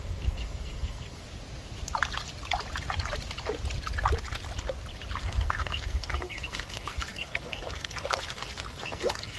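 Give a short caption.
A live duckling on a fishing line, used as snakehead bait, paddling and splashing in shallow muddy water in many short, irregular splashes.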